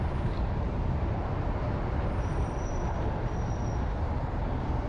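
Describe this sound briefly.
Wind rushing over the microphone of a moving bicycle, mixed with city traffic noise, as a steady loud rumble.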